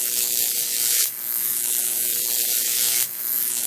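A steady electric buzzing hiss, strongest in the high range over a faint hum, broken by a sharp click about a second in and again two seconds later, the hiss starting afresh after each click.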